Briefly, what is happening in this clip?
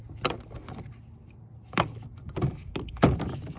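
Metal hand tools and a roller frame clinking and knocking against each other and a plastic tub as they are cleaned in acetone: irregular clicks and knocks.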